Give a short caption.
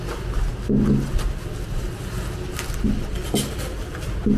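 Dishes and cutlery clattering on a table: four dull knocks of crockery being set down or moved.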